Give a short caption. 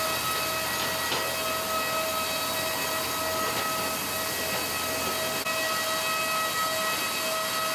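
Steady turbine whine with overtones over a loud, even hiss, as from a parked airliner on the apron.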